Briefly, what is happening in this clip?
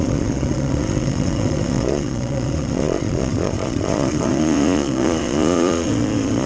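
Dirt bike engine running under constantly changing throttle, its pitch rising and falling as the bike is ridden along the trail.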